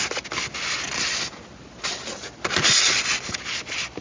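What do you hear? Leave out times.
Sheets of thick patterned scrapbook paper handled one after another: irregular rustling swishes as the sheets slide over each other and flex, with a few sharp clicks as edges tap or snap.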